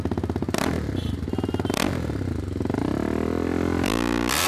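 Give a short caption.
TVS Apache RR310's single-cylinder engine running loudly through an aftermarket Akrapovic slip-on exhaust. It idles with two quick throttle blips.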